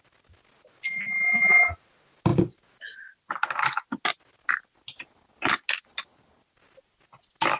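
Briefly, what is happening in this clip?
A series of short, irregularly spaced clicks and knocks.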